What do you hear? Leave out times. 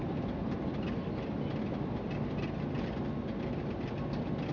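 Steady cab noise of a semi-truck driving at highway speed: engine and tyre drone with frequent small rattles and clicks from the cab.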